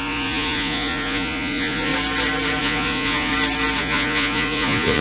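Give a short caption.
Electric foil shaver running with a steady buzz as it is passed over the nape of the neck, taking off tiny hairs to crisp up a haircut.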